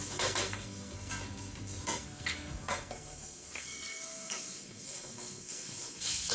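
A metal spatula stirring and scraping in a wok while the food in it sizzles, with repeated sharp clicks of the spatula against the pan. A short clinking, ringing note comes about three and a half seconds in.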